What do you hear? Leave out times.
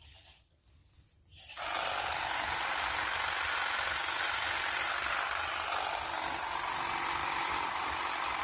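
Hand pruning nippers snipping and pulling dry brush and vines, with rustling and scattered clicks.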